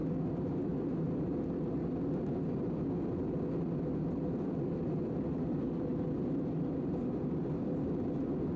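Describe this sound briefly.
Steady cabin noise inside an Airbus A320-214 in flight: the CFM56 turbofans and rushing airflow heard from a window seat.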